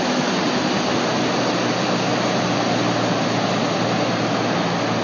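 Steady, even rush of ocean surf breaking on the beach.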